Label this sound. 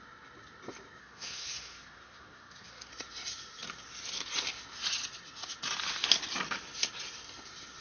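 paper pages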